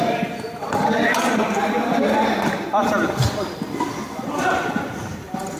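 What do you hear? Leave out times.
Badminton rally.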